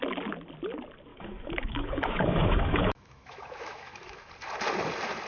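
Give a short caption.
Water splashing and sloshing as a person thrashes and wades in a shallow pond beside a wooden dock.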